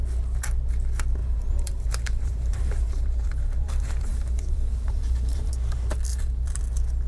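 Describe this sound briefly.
Metal pry tool working a plastic laptop screen bezel loose from its double-sided adhesive tape: many small sharp clicks and snaps.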